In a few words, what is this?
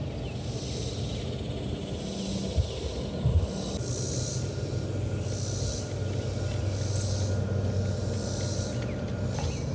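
insects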